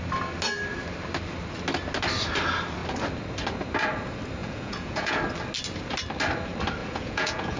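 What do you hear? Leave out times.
Irregular knocks and glassy clinks of sake bottles being handled and set down on a hard surface.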